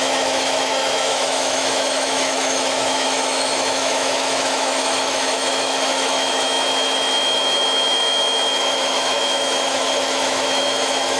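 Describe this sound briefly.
CNC router spindle spinning a long end mill at about 16,000 rpm and cutting foam: a steady high whine over a constant rushing hiss. This is the cleanup pass, with the tool tracing around the pocket's edges.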